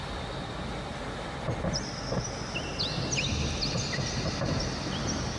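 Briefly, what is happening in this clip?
Night-time nature ambience: high, steady insect trilling with many short chirping calls over a low hiss, and a few soft knocks.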